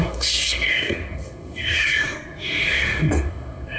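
Stray cats meowing outside: several faint, high, drawn-out meows, the two longest about two and three seconds in.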